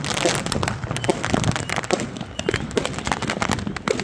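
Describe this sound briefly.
Consumer fireworks cake going off at close range.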